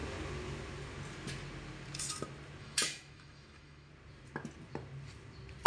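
Spoked motorcycle wheel being worked on to remove a dent: a steady whir from the hand-spun wheel dies away, then come several metallic clanks and knocks. Near the end there is a loud, ringing hammer blow on the wheel.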